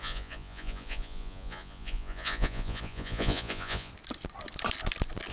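Hand ratchet clicking as the nut on top of a shock and spring assembly is tightened, with small metal tool clinks. The clicking is sparse at first and comes in a dense run in the second half.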